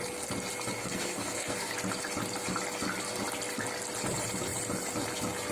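Chicken pieces cooking in a kadai of oil and their own released water: a steady sizzling hiss with many small pops as the water cooks off.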